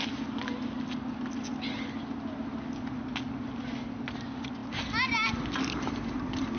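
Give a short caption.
Children playing.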